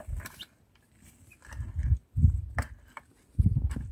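Hoe blade chopping into loose red soil and dragging it down into a drainage trench: a few dull thuds and scrapes of falling earth, with a quiet pause about a second in and the last stroke near the end.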